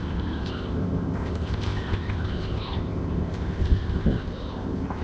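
Steady low engine drone of the Bramble Bush Bay chain ferry, with wind buffeting the microphone and a brief low thump about three and a half seconds in.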